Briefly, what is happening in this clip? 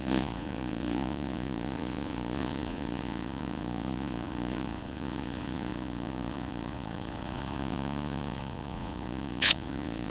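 KTM enduro dirt bike engine running close up on a trail ride, its revs rising and falling over and over. A few sharp knocks come through.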